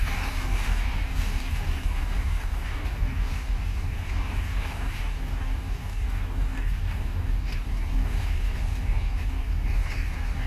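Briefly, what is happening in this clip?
Wind buffeting the microphone with a low rumble, over sea water lapping and sloshing among concrete breakwater blocks, with a faint steady hum underneath.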